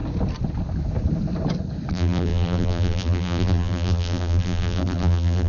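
Wind buffeting the microphone over water lapping at a small boat, a steady low rumble with scattered faint ticks. It gets louder about two seconds in.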